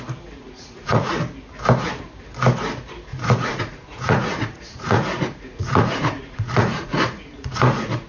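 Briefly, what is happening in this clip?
Chef's knife chopping pickled cucumber on a chopping board.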